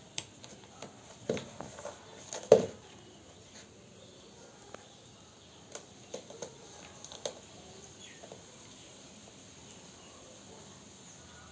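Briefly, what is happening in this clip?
Kitten playing with a sneaker on a concrete floor: a run of small taps, knocks and scuffs as the shoe and paws move.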